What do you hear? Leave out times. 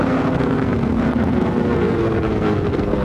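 Sport motorcycle engine at high revs, its pitch rising as it accelerates and falling as it slows into corners, over a steady rush of wind.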